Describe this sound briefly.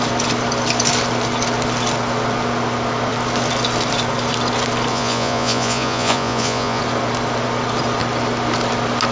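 Soft rustling and scattered light clicks of an artificial Christmas tree's branches and ornaments as a cat climbs and moves about inside it.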